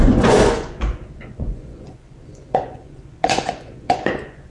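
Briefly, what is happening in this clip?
Utensil scraping and knocking inside a peanut butter jar while scooping out peanut butter.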